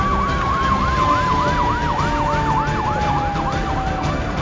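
Fire engine sirens: one in a fast yelp, rising and falling about three times a second, over a second long tone gliding slowly lower. Both stop shortly before the end.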